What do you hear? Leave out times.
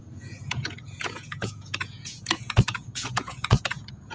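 Irregular sharp clicks and light knocks, a dozen or so, from hands handling the air rifle and its scope.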